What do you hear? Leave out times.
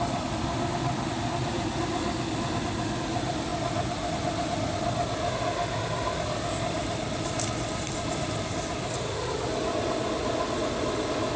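A steady engine-like hum, as of a motor running at idle.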